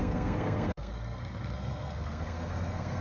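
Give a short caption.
Diesel engine of a Bizon combine harvester running, heard in several short takes that change abruptly in loudness.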